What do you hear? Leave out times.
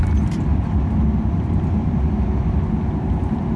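Volvo FH 500 truck's 13-litre six-cylinder diesel running steadily under way, over a constant low rumble of road noise.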